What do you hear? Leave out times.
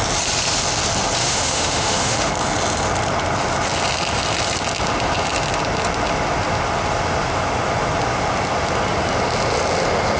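Single-burner canister gas stove running with a steady hiss under a frying pan of sausages and fries sizzling.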